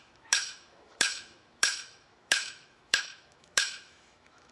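Specialized carbon fibre bicycle crank arm struck hard against concrete steps: seven sharp knocks, about one and a half a second, each with a short ring. The carbon is holding up, with only its coating chipping.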